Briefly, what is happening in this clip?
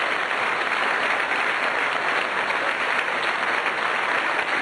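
A large audience giving a standing ovation: dense, steady applause that keeps going without a break.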